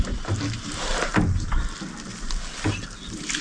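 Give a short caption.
Knife cutting and hands handling raw sheep meat on a cloth sheet.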